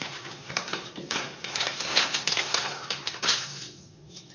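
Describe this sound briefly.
A paper instruction leaflet rustling and crinkling as it is handled and folded by hand.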